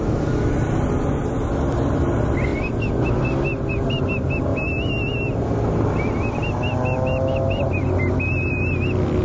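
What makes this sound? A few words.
motorcycle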